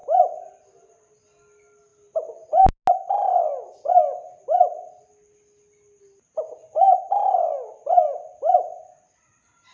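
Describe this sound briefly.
Spotted dove (tekukur) cooing.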